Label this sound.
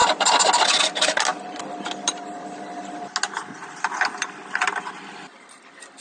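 handsaw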